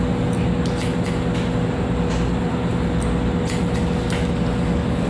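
Hair scissors snipping wet hair at the nape of the neck: a series of faint, irregular snips, over a steady background hum.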